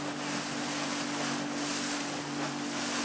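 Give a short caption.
A small boat's motor running steadily under way, a constant low drone, with wind rushing and buffeting over the microphone.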